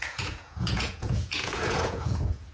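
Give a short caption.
Handling noise from an old STIHL chainsaw on a wooden deck as its chain is tightened with a hand tool: irregular knocks, rubs and scrapes of metal parts.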